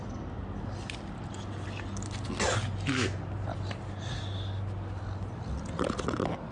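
Phone handling noise: a quick cluster of sharp knocks and rubbing about five and a half seconds in, as the phone is bumped against bare skin, over a low steady hum.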